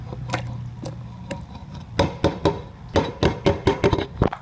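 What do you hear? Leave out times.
Knife cutting a banana into pieces over a steel blender jar.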